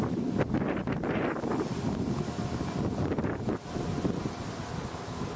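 Wind buffeting the camera's microphone: a loud, rough noise that swells and drops unevenly.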